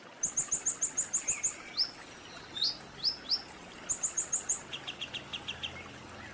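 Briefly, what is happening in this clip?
A mix of recorded songbird calls, with short rising whistles, quick chips and fast buzzy high trills coming in bursts, over a steady rush of running water.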